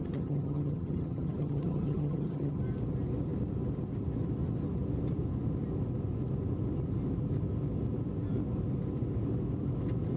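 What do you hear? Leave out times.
Steady low roar inside the cabin of an Airbus A320-232 in flight: its IAE V2500 turbofan engines and air rushing past the fuselage, heard from a window seat.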